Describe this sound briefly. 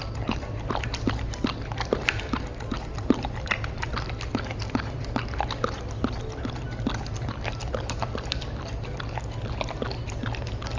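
A German Shepherd eating blueberry yogurt close to the microphone: a steady stream of small licking and chewing clicks and smacks. A constant low hum lies underneath.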